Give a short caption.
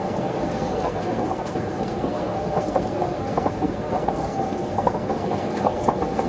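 Passenger-cabin running noise of an SJ 3000 (X55) electric train at speed: a steady rumble of wheels on rails with a fine, fast clatter.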